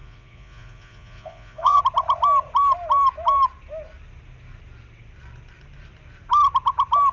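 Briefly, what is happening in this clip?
Zebra doves (perkutut) cooing.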